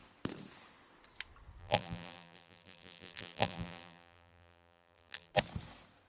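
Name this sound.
rifle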